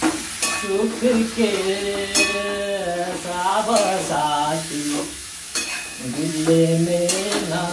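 Chicken pieces frying in a thick masala in a pan, stirred with a spoon that scrapes and knocks against the pan several times. A wavering tune runs underneath.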